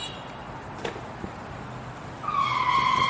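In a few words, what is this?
street traffic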